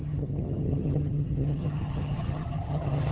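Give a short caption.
Embraer 190 jet's twin GE CF34-10E turbofans at takeoff power as it rolls, lifts off and passes overhead.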